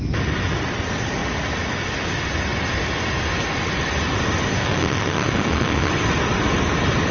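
Small handheld electric blower running, forcing air onto burning lump charcoal to fan it up: a steady rushing hiss that starts just after the beginning and cuts off suddenly near the end.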